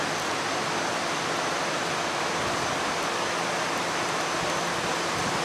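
Floodwater of an overflowing creek rushing and churning in standing waves, a steady, even rushing noise. A brief low thump near the end.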